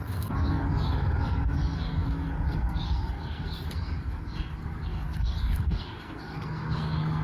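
A small bird chirping over and over, about three short chirps a second, with soft rustling and knocks from hands working soil in a plastic crate.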